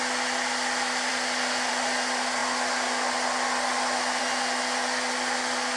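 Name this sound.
CNC milling machine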